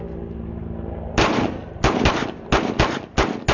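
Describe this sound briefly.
Two handguns firing three quick strings of about seven or eight shots each, the two shooters' shots overlapping.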